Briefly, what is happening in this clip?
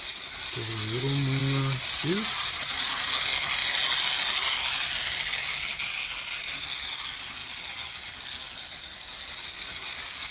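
Playcraft model locomotive running around a small loop of track: its electric motor and gearing making a steady mechanical whirr that swells and fades as it circles.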